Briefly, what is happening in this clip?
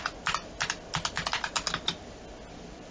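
Typing on a computer keyboard.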